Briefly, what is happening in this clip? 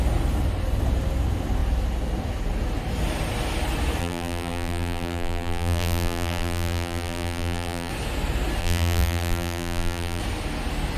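Steady low rumble of a lorry's diesel engine and road noise, heard inside the cab, with a few short knocks along the way.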